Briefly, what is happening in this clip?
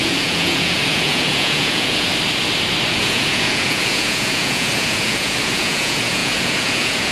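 Steady, loud machinery din of an industrial processing plant: a continuous hiss-like noise with a faint low hum underneath.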